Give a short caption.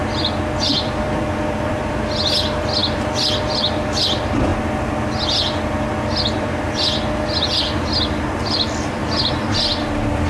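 Federal Signal STL-10 siren's rotor still coasting in its very long winddown after the blast: faint low tones slowly sliding down in pitch.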